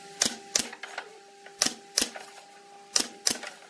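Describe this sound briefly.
Pneumatic brad nailer firing brads into a pine frame strip.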